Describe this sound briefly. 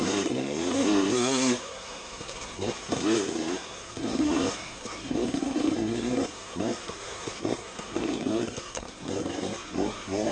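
Dirt bike engine being ridden hard.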